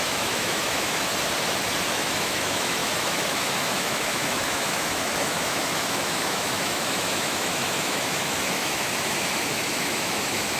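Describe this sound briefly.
Steady rush of a small waterfall pouring over rocks into a pool.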